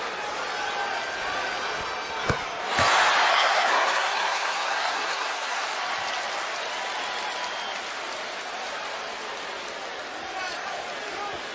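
Basketball arena crowd noise, with two sharp knocks about two and two and a half seconds in. The crowd then cheers louder and slowly settles, as a free throw is made.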